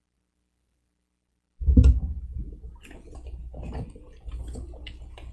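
Silence, then the lectern microphone cuts in with a thump about one and a half seconds in, followed by a low hum and scattered soft clicks and rustles of pages and handling at the lectern.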